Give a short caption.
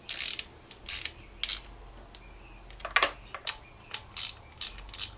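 Ratchet wrench clicking in quick runs of strokes, tightening a fastener back down on a generator's alternator end.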